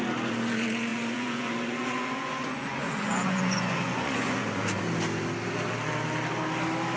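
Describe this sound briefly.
GT race cars' engines running hard as they pass through a corner, the engine note falling and rising several times as they brake, shift and accelerate away.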